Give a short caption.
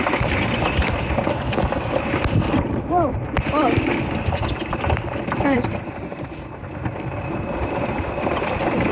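Steady running noise of a golf cart on the move.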